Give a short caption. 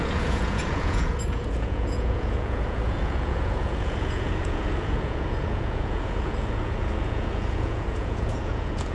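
Tractor engine of a Case Vestrum CVX running steadily under load while its Holzknecht HS850 forestry winch pulls logs in on the cable.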